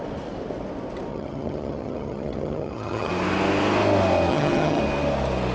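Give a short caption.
City street traffic with trams and motor vehicles passing, engines rising in pitch as vehicles pull away.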